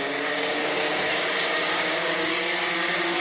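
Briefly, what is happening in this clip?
Several two-stroke racing kart engines running hard together as a pack passes, their overlapping pitches drifting up and down as the drivers work the throttle.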